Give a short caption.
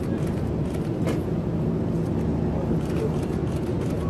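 Steady engine noise: a continuous rumble with a low, even hum and scattered faint ticks, as of machinery running while cargo is unloaded from a parked military transport jet.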